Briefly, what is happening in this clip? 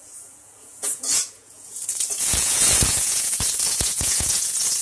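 Bay leaf and other whole spices for a tadka frying in hot oil in a kadhai.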